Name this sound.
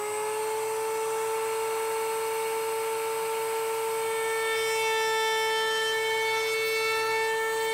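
router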